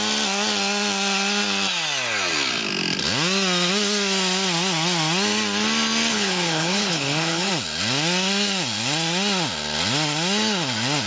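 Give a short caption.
Two-stroke chainsaw cutting into a large tree trunk, its high engine note dipping and rising again and again as the chain bogs in the wood and recovers.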